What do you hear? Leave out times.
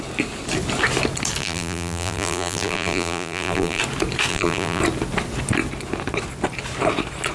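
Close-miked chewing of soft bread, with bites and wet mouth clicks coming at an irregular pace.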